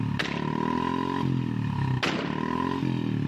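Royal Enfield Bullet's single-cylinder engine revving, with two loud exhaust backfire bangs about half a second and just over one and a half seconds in. The bangs are set off by flicking the red kill switch off and on with the throttle held open.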